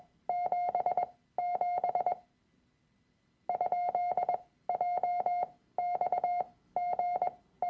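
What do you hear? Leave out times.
Morse code practice tone of about 700 Hz keying random groups of letters and digits in dots and dashes.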